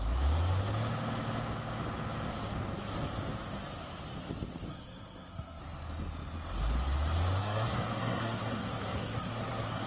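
Diesel engine of a 2000 Sterling T93 mixer truck revving up twice: the pitch climbs quickly, holds high for a few seconds, dies away, then climbs and holds again.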